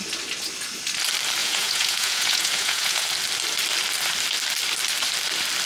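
Food frying in a pan, sizzling with many small crackles and pops. The sizzle starts suddenly and loud about half a second in.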